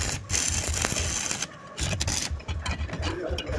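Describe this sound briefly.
Light clicks and scraping of a welding electrode and steel being handled against a steel plate, over a low hum.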